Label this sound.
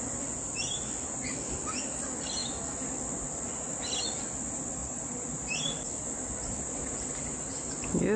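insects and birds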